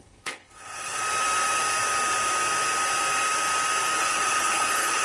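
Craft heat embossing tool switched on with a click about half a second in, then running steadily with a fan rush and a thin steady whine as it melts black embossing powder on the stamped paper.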